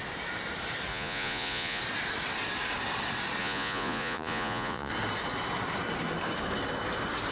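Tram running along its track, a steady rumble with a faint high whine, with two sharp knocks about four and a half and five seconds in.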